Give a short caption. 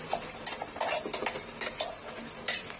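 A metal spoon scraping and clinking irregularly against a stainless steel container as thick ground masala paste is scraped out into hot oil in a pan, over a faint steady hiss of the oil.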